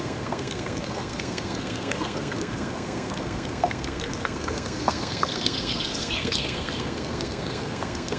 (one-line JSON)
{"title": "Wildpark Schloß Tambach, Weitramsdorf, Deutschland - fountain", "date": "2013-06-15 14:13:00", "description": "little fontain, runnel, birds", "latitude": "50.23", "longitude": "10.87", "altitude": "289", "timezone": "Europe/Berlin"}